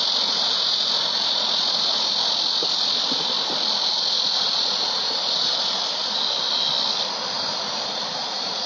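Insects trilling steadily at a high pitch over a soft outdoor hiss, part of the chorus dropping out late on and the rest cutting off suddenly at the very end.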